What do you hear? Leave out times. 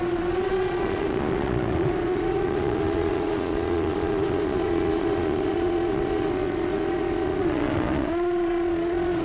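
Four Sunnysky 2204 2300KV brushless motors spinning Gemfan 6045 props on a homemade 250-size quadcopter, a loud whine heard from the onboard camera.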